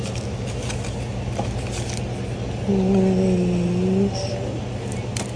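Steady low hum of the shop's background, with a single held low tone about two and a half seconds in that lasts over a second and dips slightly in pitch, and a few light clicks near the end.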